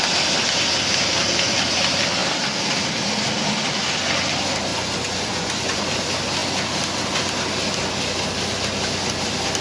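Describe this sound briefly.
Belt-driven pulverizer flour mill (atta chakki) running steadily while grinding grain into flour.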